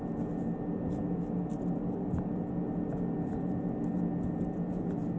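A kitchen knife knocks once on a cutting board just after the start while cutting green pepper, with a fainter tap near the middle. Between them only a steady low hum and a few faint light ticks.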